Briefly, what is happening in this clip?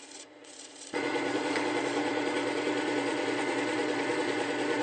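Work Sharp WS3000 sharpener running, with the steel plane iron's bevel scraping in a steady rhythm against its 120-grit abrasive disc.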